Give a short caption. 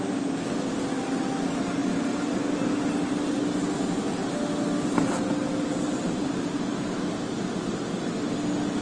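Automatic car wash heard from inside the car.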